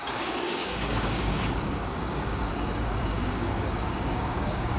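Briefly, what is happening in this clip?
Fire truck's diesel engine running at a steady idle.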